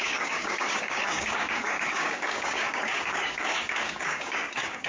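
Audience applause: many people clapping steadily together.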